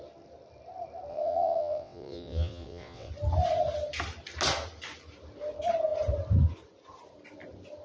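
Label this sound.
dove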